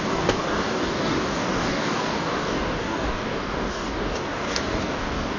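Steady rushing of a waterfall, with a few faint clicks.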